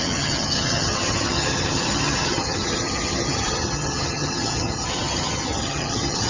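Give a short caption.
A steady hiss that runs on without a break.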